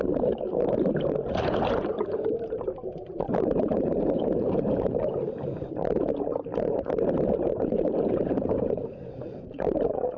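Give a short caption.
Muffled underwater noise picked up by a camera in a waterproof housing: a dense, steady rumble of water moving against the housing.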